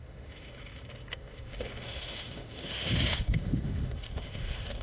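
Rustling of clothing and gear, with footsteps crunching on dry twigs and leaf litter. It is loudest a little past the middle, where a few dull thumps land.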